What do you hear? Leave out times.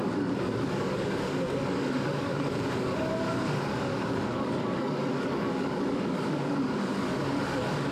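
Steady, loud cockpit noise of a CT-114 Tutor jet in flight: its single turbojet engine and the airflow over the canopy, heard from inside the cockpit.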